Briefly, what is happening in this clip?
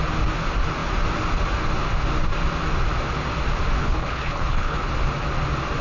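Steady background noise with no speech: a low rumble with a hiss above it.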